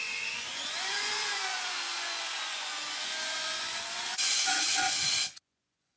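Power drill running in the stud holes of a cast-iron Caterpillar Sixty cylinder head, cleaning them out. Its whine rises and falls slightly with speed, gets louder and rougher about four seconds in, then cuts off abruptly.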